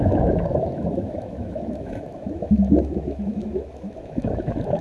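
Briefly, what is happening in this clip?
Muffled underwater sound of a scuba diver breathing through a regulator, with bursts of exhaled bubbles.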